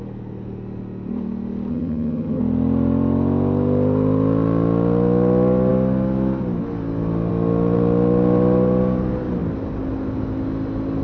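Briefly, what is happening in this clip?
Aprilia Tuono 660's parallel-twin engine pulling through the gears, its note climbing and dropping sharply at each upshift.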